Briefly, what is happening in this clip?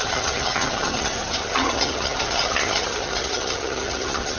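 Electric motor of a homemade cement mixer running, turning the steel drum through belts and pulleys with a steady clatter of small ticks and knocks.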